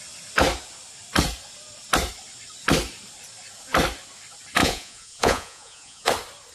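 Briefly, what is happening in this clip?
Machete chopping into a freshly felled tree trunk.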